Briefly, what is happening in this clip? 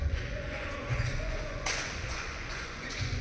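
Badminton rally: sharp racket strikes on the shuttlecock, heavy footsteps thudding on the court floor and short shoe squeaks.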